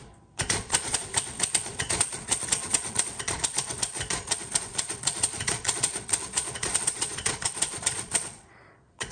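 1936 Royal Model O portable typewriter being typed on in a fast, even run of key strikes as the carriage steps along. The typing starts just under half a second in, stops briefly about eight and a half seconds in, then resumes.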